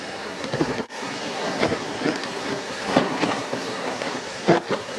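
Typhoon-driven heavy surf breaking and rushing over a rocky shoreline, with strong wind buffeting the microphone. The roar swells in several louder surges.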